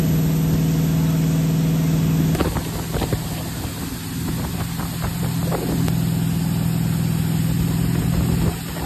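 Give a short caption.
Ski boat's engine running steadily at towing speed, heard from on board with water rushing past.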